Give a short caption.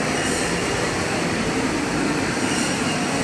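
Propane torch burning with a steady rushing noise as it singes the hair off a hog carcass, with a water hose spraying alongside.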